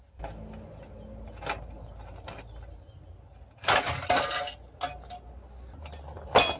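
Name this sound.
spray can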